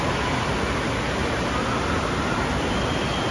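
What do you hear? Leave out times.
Steady rushing of water from the slides and splash-pad water features of an indoor water park, an even noise with no breaks, with faint distant voices under it.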